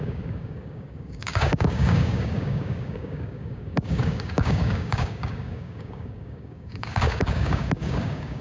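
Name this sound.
fireworks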